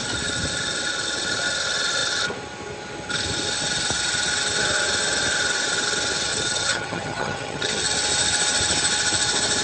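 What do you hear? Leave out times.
A turret lathe turns a cast aluminium motorcycle wheel hub: the spindle runs steadily while the cutting tool squeals against the metal. Louder screeching bursts come and go.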